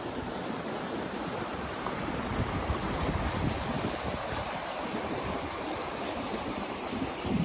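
Shallow river water rushing steadily over rocky rapids.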